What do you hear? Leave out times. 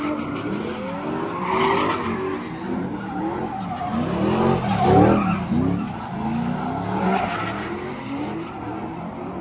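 Cars spinning donuts on asphalt, engines revving up and down over and over with tyres skidding and squealing.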